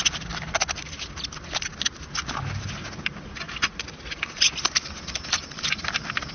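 Irregular clicks, taps and scrapes of a padded soft bag and its straps being handled while a battery is fitted inside it.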